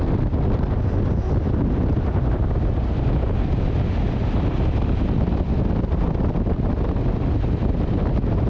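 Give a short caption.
Motorcycle riding in slow town traffic, its engine a steady low hum.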